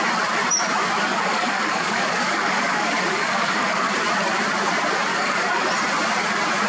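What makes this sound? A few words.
ambient noise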